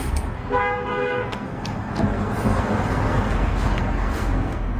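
Close-up slurping and chewing as strips of food are sucked in from a plate. A car horn honks once in the background about a second in, for under a second.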